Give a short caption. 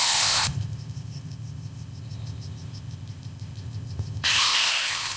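A cordless angle grinder fitted with a chainsaw bar and chain runs and cuts through wood, its pitch wavering as the chain bites.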